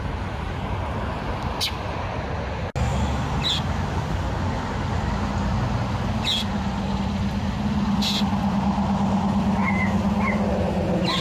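Outdoor ambience: a steady low hum of distant traffic, with a few brief high chirps from birds scattered through. A low buzzing drone comes in about two-thirds of the way through and holds to the end.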